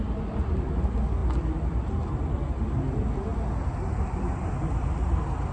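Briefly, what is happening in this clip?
An SUV's engine running as it drives slowly across a parking lot and pulls up, over a steady low rumble.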